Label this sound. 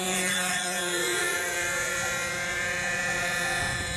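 model airplane engine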